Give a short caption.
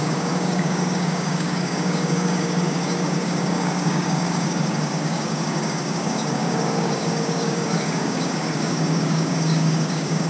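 Steady chirring of insects, crickets among them.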